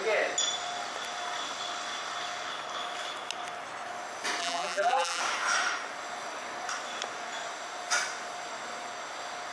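Glassware clinking during cocktail making: a loud, ringing glass ping about three and a half seconds in and a few lighter knocks, with faint voices in the background.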